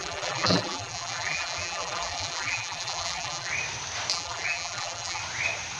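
A single sharp knock about half a second in, as the hot glue gun is set down on the work table. Under it, faint short chirps repeat about twice a second from an animal in the background.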